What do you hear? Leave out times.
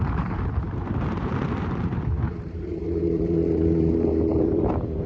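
Kawasaki Ninja Z900's inline-four engine with a full SC Project exhaust, running at low speed in traffic, with wind on the microphone.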